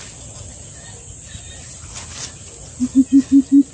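Greater coucal giving its deep hooting call: a run of evenly spaced low hoots, about five a second, starting about three seconds in.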